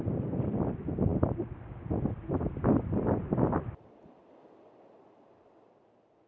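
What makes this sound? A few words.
wind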